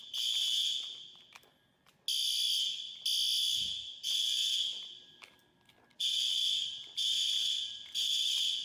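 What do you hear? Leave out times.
System Sensor SpectrAlert Advance fire alarm horns sounding the temporal-3 pattern, the standard evacuation signal: three short high-pitched blasts, a pause.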